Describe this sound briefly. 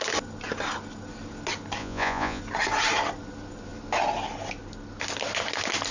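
Kitchen food-prep sounds: a wooden spoon tapping and scraping in a glass bowl of yogurt, with many small clicks and knocks.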